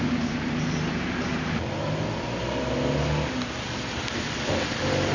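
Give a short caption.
Vehicle engines running on a rain-soaked street over a steady hiss of wind and rain.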